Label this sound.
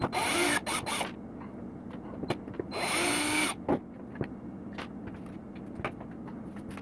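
drill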